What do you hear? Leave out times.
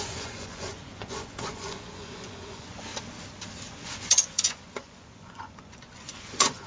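Metal tools and lathe parts handled at a Myford lathe headstock: scattered clinks, knocks and scrapes of steel on steel.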